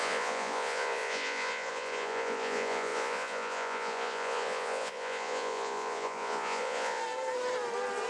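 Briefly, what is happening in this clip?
Several off-road racing karts running flat out on a dirt track, their high-revving engines overlapping and rising and falling in pitch as they accelerate and lift for the corners.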